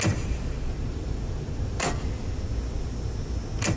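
Three sharp, single clicks or knocks, evenly spaced almost two seconds apart, over a low steady hum.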